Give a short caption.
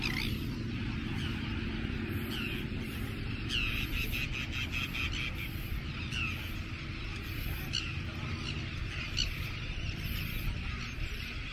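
Terns calling: many short, harsh calls overlapping throughout, over a steady low rumble.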